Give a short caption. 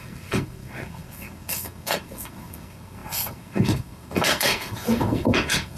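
Oracle cards being drawn from a deck and laid down on a cloth-covered table: scattered light taps and slaps of card stock.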